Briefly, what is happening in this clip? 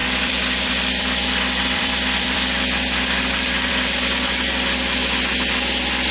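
Kubota tractor's diesel engine idling steadily while its tire rolls onto a plastic RC model car.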